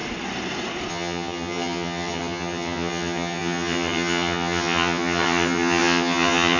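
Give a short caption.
Wheeled metal fire barrels, burning braziers on carts, rolling and scraping along the tarmac road with a steady grinding rattle.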